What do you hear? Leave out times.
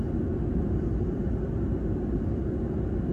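Steady, deep rumble of engine and airflow noise inside an airliner cabin at cruising altitude, holding an even level.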